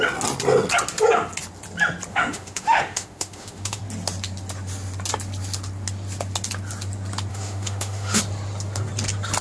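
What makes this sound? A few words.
puppy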